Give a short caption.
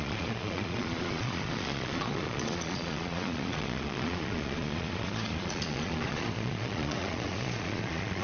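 Loud, steady mechanical rumble with a low hum under a wide hiss, as from machinery running in the workshop.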